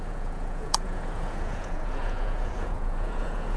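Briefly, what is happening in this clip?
Road traffic going by, a steady rumble of cars.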